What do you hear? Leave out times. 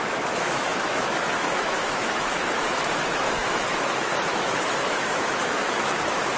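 Mountain river flowing: a steady, unbroken rush of water with no pauses or changes.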